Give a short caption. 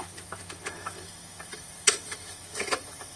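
Irregular sharp metallic clicks and taps from a wrench working the bolts of a Suzuki Z400 ATV's rear brake caliper.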